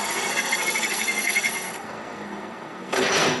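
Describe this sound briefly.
Metal lathe turning a cast aluminium blank while the cutting tool faces it, a steady cutting noise.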